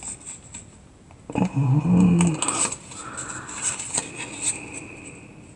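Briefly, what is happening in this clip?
Small scissors snipping through cardstock in short, separate cuts.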